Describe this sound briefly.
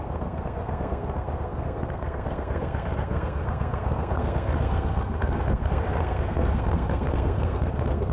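Harley-Davidson Forty-Eight's V-twin with a Vance & Hines exhaust starting up: it catches at once and revs high.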